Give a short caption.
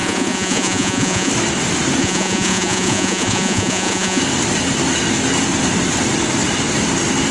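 Corn mill machinery running: the grinder and a wooden shaking sifter grading ground corn into chutes make a loud, steady mechanical din.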